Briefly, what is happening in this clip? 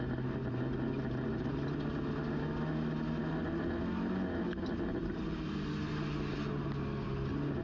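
Banger race car's engine heard from inside the stripped cabin, running hard with its pitch rising and falling again and again as it accelerates and backs off. There are occasional knocks along the way.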